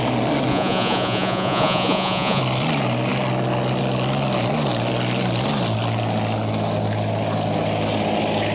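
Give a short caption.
Vintage hydroplane racing boats' Allison V-12 WWII aircraft engines running hard at racing speed: a loud, steady, deep engine drone whose pitch dips and recovers a few times.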